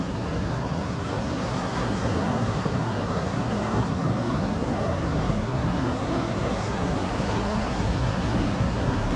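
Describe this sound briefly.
Sea surf breaking and washing up the beach.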